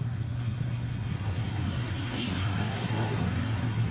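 Steady low rumble of road traffic, with a swell of noise about two seconds in, like a vehicle passing.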